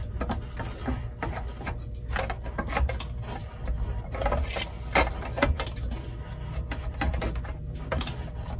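Irregular small clicks and scrapes as a wire worked through an opening in a desk clock's case turns the clock's back cover.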